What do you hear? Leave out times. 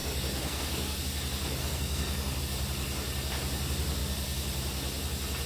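Steady machinery drone with a constant hiss over it, from heavy equipment running on an abrasive-blasting job, such as a dust collector or compressor; the sound does not change.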